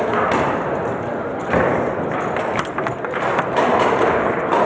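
Table football in play on a Lehmacher table: the ball and rods give sharp knocks and thuds as the ball is struck and hits the table, several of them, clustered around 1.5 to 2.5 seconds in, over the murmur of a crowd.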